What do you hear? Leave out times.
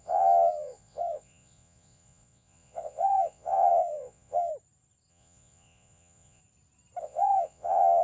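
Spotted dove singing.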